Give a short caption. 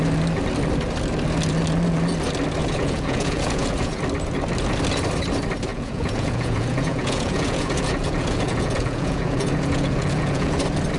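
Off-road rally car's engine under hard driving, its pitch climbing and dropping again and again as it accelerates and changes gear, over a constant rush of noise.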